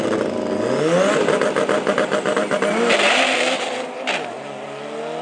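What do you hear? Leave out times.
Two drag-racing cars, a Nissan 1400 Champ bakkie and an Audi hatchback, launching side by side at full throttle, their engines climbing in pitch and dropping back at several gear changes as they accelerate away down the strip.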